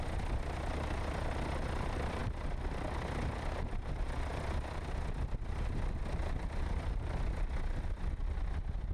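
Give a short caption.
Single-engine light aircraft's piston engine running at low power while taxiing, with heavy wind rumble on the microphone.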